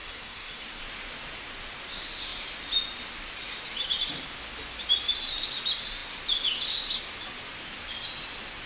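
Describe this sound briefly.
Birds chirping and calling: many short, high chirps and quick sliding whistles, coming in irregular clusters over a faint steady hiss.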